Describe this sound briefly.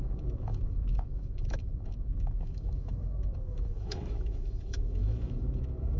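2006 Toyota RAV4 heard from inside the cabin while driving: a steady low engine and road rumble, with scattered light clicks and rattles. The engine is being test-driven for an intermittent misfire and is running better than the mechanic expected.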